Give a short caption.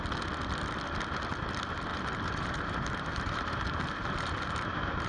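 Motorcycle cruising at road speed in the rain: a steady rush of wind and wet-road noise with the engine running underneath, unchanging throughout.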